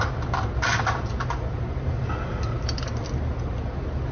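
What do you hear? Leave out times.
Small clicks and taps of the plastic and metal parts of a Sony TCM-200 cassette tape transport being handled and fitted together by hand.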